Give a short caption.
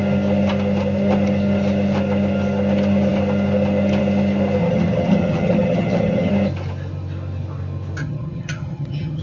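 Hoover Dynamic Next front-loading washing machine tumbling a wet load.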